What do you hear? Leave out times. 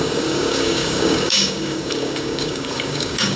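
Water boiling in a pot with water spinach blanching in it, a steady bubbling, broken by about three sharp metallic clinks as a wire-mesh strainer knocks against the pot to lift the greens out.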